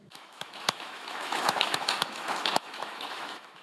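Audience applauding. The clapping starts a moment in, builds over the first second or so, and dies away near the end.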